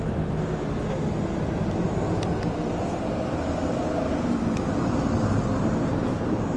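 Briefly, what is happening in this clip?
Road traffic noise.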